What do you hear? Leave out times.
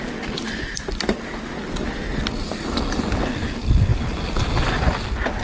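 Mountain bike rolling down a dirt flow trail: tyres rumbling over the ground, with the chain and frame rattling in many sharp clicks over bumps. Wind buffets the microphone.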